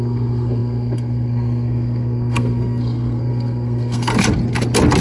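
Steady low mechanical hum from the boat's equipment. Near the end come a few sharp knocks and a louder thump as a shot fish on a bowfishing arrow is swung into the aluminium jon boat.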